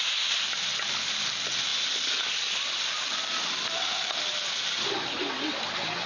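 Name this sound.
water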